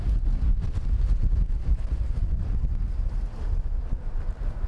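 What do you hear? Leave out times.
Wind buffeting the microphone: a loud, steady low rumble.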